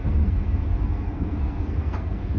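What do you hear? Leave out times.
Passenger train running at speed, heard from inside the carriage: a steady low rumble of wheels on rails.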